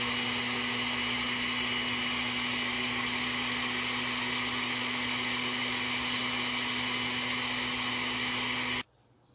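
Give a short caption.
Countertop blender with a glass jar running at a steady speed, pureeing pepper, onion, ginger and garlic with water.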